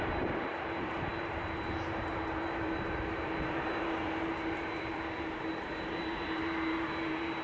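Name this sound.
jet airliner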